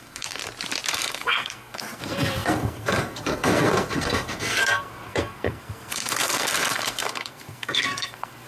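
A bag of wood chips rustling and crinkling, with clicks, knocks and scrapes of the electric smoker's plastic wood chip loader being turned and pulled out, as wood chips are added for smoke.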